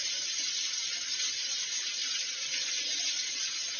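Okra frying in oil in a pan: a steady, soft sizzle, with one brief click near the end.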